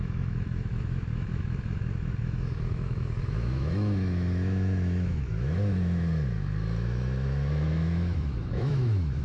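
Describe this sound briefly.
BMW motorcycle engine under way, with wind rush.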